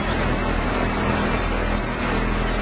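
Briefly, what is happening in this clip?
Car audio subwoofer system playing a loud, steady low bass tone, with a rough noisy wash over it.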